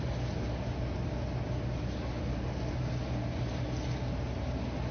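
Aquarium aeration: a steady low hum with air bubbling up an airlift tube in the tank.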